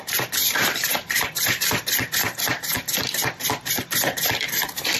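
Tarot cards being shuffled by hand: a rapid, even run of crisp card clicks, about six or seven a second, as cards drop out of the deck onto the table.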